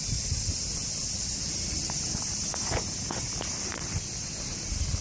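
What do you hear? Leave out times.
Steady high-pitched drone of summer insects.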